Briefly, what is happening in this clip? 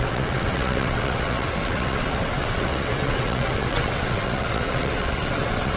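A truck-mounted well-drilling rig's engine running steadily at a low pitch.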